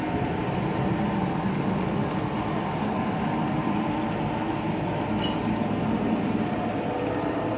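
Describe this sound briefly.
G-scale garden railway train running: a steady rumble with several humming tones underneath.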